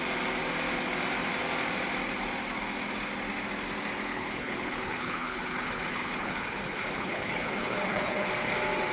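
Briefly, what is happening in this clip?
Industrial grinding wheel grinding the surface of a round steel billet: a steady grinding hiss over the machine's running drive.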